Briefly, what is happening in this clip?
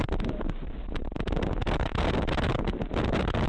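Loud rumbling wind and handling noise buffeting the head-mounted camera's microphone, with scattered short knocks and rustles.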